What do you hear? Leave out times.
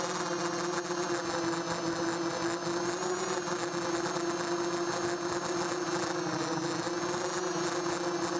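Four 2000 kV brushless motors and 5030 propellers of a micro quadcopter whining in flight, picked up by the GoPro on its frame.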